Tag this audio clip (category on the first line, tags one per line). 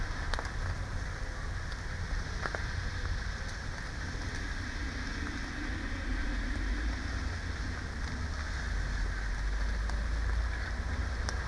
Soundscapes > Nature
sound-installation
Dendrophone
alice-holt-forest
field-recording
phenological-recording
nature
data-to-sound
soundscape
weather-data
raspberry-pi
artistic-intervention
modified-soundscape
natural-soundscape